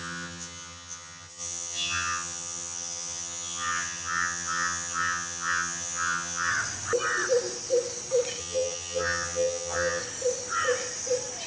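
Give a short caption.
Birds calling in the open.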